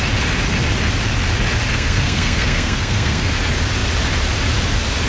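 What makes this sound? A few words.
noise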